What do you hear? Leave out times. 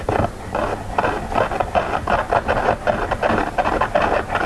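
Hand tool driving a long screw through a gaming chair's armrest bracket into the seat frame: a fast run of clicks with metal scraping and rubbing as the screw is turned in.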